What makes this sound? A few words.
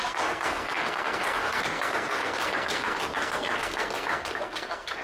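applause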